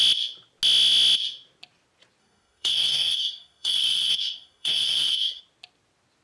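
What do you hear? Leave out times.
System Sensor P2R SpectrAlert Advance horn strobe sounding loud on its temporal low-volume setting. It plays the temporal-three fire evacuation pattern.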